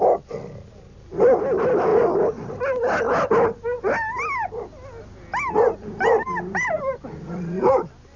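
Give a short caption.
Kennel dogs, pit bull terriers among them, barking in short, repeated bursts.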